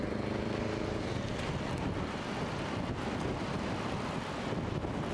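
Steady rush of wind on the microphone and road traffic noise, recorded from a moving bicycle on a highway shoulder. A low pitched drone fades out over the first second.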